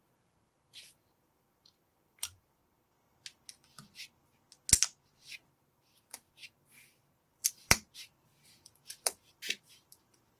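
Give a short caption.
Small plastic building bricks clicking and snapping together as pieces are pressed onto each other by hand: irregular sharp clicks.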